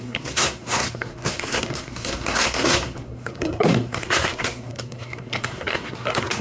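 Brown kraft-paper mailer being opened and handled: irregular crinkling and tearing of paper, loudest about three and a half seconds in.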